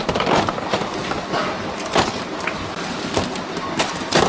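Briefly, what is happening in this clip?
Ripe areca nuts pulled off their bunches by hand and tossed onto a heap of nuts on a hard floor and into a woven basket: irregular sharp knocks as they land, a few of them clearly louder than the rest.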